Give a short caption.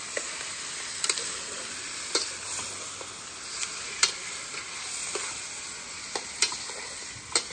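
Seasoned meat for brown stew chicken sizzling steadily in hot oil in a pot while it is stirred, with irregular clinks and scrapes of the spoon against the pot.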